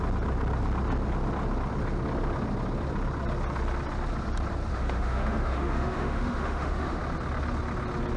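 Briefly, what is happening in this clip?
Tractor diesel engine running steadily, heard loud from inside its cab while it tows another tractor.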